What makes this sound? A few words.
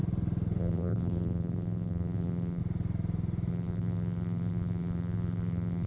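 scooter engine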